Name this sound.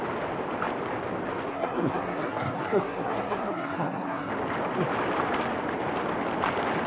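river water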